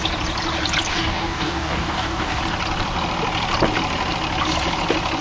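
Skiff's outboard motor idling steadily, with one sharp knock a little under four seconds in.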